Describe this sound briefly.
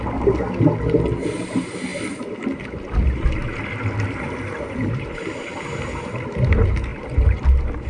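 Underwater sound of a scuba diver breathing through a regulator.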